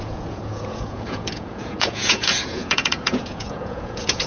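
Small sharp clicks and light rattles from hands working at a metal roof rack while measuring: one click about two seconds in, a short rattle, then a quick run of about five clicks and a single click near the end.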